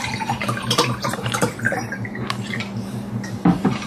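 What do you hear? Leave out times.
Liquid poured from a glass bottle into drinking glasses, glugging and splashing irregularly, with a few sharp knocks of glass.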